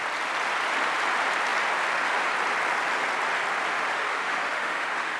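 Conference-hall audience applauding steadily, fading slightly near the end.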